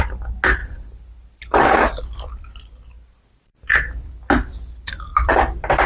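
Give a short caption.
Small plastic spray bottles handled in plastic-gloved hands and set down into a clear plastic tub.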